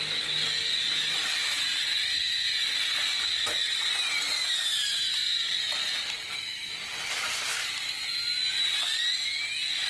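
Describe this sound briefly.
Battery-powered toy jumbo jet on a wired remote, running.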